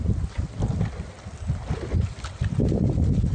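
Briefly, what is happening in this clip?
Wind buffeting the microphone: an uneven low rumble that swells and drops.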